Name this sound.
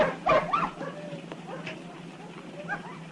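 dog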